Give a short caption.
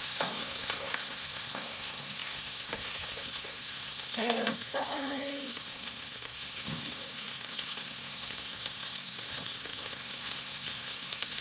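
Cut carrots, asparagus and red onion sizzling in hot oil in a cast iron skillet, stirred at times with a wooden spoon. The sizzle grows louder late on.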